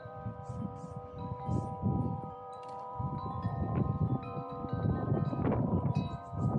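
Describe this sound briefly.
Wind chimes ringing steadily, several overlapping tones with frequent light strikes.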